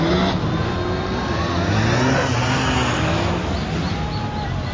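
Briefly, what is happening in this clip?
Police motorcycle engine revving up and easing off again and again, its pitch rising and falling with each burst of throttle as it accelerates out of and slows into tight turns.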